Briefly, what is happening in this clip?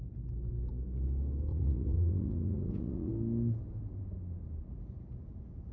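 Volkswagen car engine accelerating, heard from inside the cabin.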